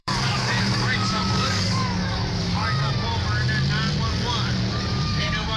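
Demolition derby cars' engines running steadily in the arena, with people's voices over them.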